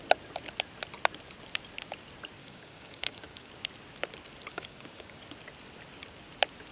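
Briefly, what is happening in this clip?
Scattered raindrops tapping on a camera's waterproof housing.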